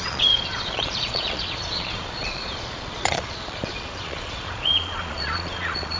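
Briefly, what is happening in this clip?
Several small birds chirping and whistling in short phrases.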